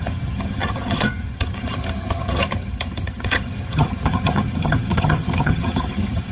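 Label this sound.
car engine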